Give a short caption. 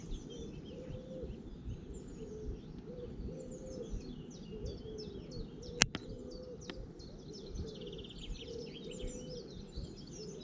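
Songbirds singing in a busy chorus of chirps and rapid trills over a low, steady background noise.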